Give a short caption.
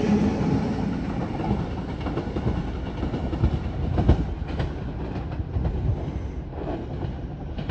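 Sydney Trains Waratah electric multiple unit passing through the station.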